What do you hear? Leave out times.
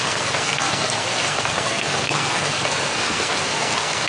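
Steady rain falling on dense tropical foliage, an even patter with a few sharper drip taps.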